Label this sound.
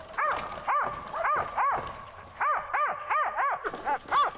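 dog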